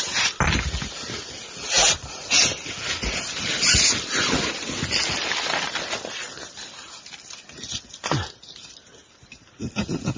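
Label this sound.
rocks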